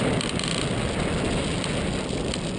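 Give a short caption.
Wind noise buffeting the microphone of a camera on a moving road bicycle, with the hiss of tyres on a wet road and scattered small ticks.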